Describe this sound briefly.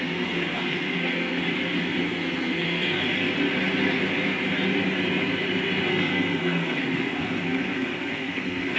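Steady mechanical running of a heavy engine, swelling slightly in level.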